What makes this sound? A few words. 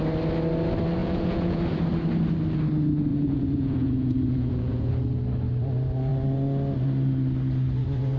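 motorcycle engine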